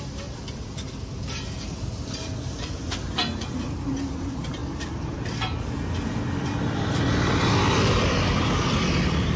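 Road traffic rumbling, with a motorcycle engine growing louder as it passes close by in the second half. Earlier, a few sharp clicks of a metal spatula on a street-food griddle.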